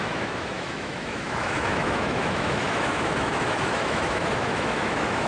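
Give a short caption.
Ocean surf washing in and ebbing back over a steady, deep brown-noise hum.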